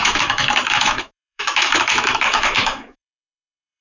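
Typing on a computer keyboard: two quick runs of key clicks with a short pause between them.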